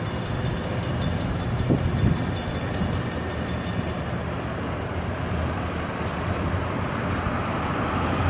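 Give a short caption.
Diesel locomotives of a slow freight train approaching: NYS&W EMD SD40T-2 and SD40-2 units, each with a 16-cylinder 645 engine.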